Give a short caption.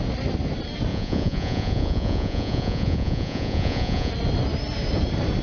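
MJX Bugs 2W quadcopter's motors and propellers buzzing in flight, with high whines wavering in pitch over a low rumble, heard up close from a GoPro dangling on its wire beneath the drone.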